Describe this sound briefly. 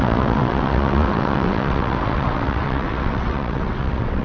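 Steady city street traffic noise.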